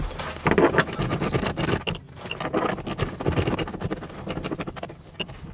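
A seat-rail bolt being undone in a car's floor: an irregular run of quick clicks and scrapes of metal on metal from about half a second in, with the bolt turned out by hand near the end.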